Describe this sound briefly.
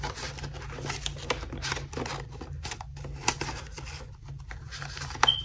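Paper banknotes rustling and crinkling as a stack of cash is handled and slid into a clear plastic binder pocket.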